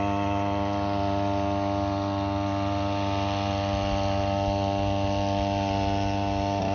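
Small outboard motor on an inflatable boat, a steady low buzz that holds one pitch.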